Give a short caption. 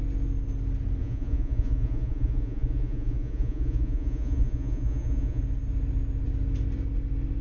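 MAZ-203 city bus heard from inside the passenger cabin: the engine idles steadily at a stop.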